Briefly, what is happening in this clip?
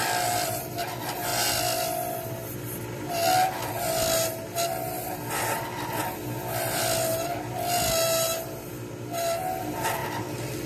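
Resin pen blank spinning on a lathe while a hand-held turning tool cuts it in a series of scraping passes, with a wavering whistle-like tone during the cuts.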